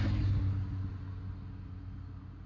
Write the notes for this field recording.
In the bus station, Traffic Sound